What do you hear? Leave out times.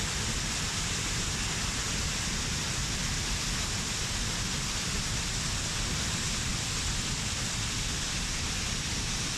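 A broad river cascade in flood: brown floodwater pouring over the rock steps with a loud, steady rush of water.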